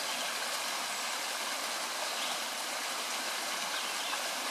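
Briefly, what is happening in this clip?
Shallow stream running over a stony bed: a steady babbling rush of water.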